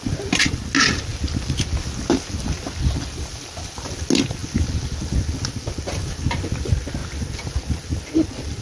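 Dough pieces frying in hot oil in an iron wok, with a steady crackle, and a metal skimmer or tongs clinking against the pan a few times; the loudest clink comes about four seconds in.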